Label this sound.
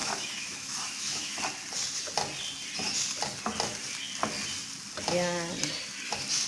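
frying food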